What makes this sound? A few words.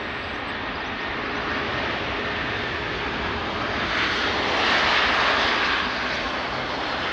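jet engine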